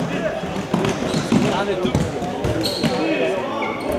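Futsal ball being kicked and bouncing on a sports-hall floor, a few sharp thuds, among players' shouts and voices in the hall.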